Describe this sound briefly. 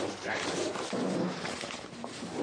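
Indistinct talk in a room, mixed with rustling and sharp clicks of paper handout sheets being handled and passed along rows.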